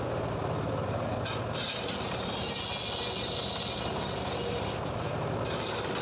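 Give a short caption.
Engine-driven homemade circular saw bench ripping wooden boards: the engine runs steadily, and the blade's loud rasping whine rises each time a board is pushed through.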